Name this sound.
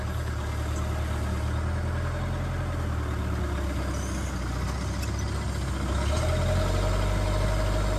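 backhoe engine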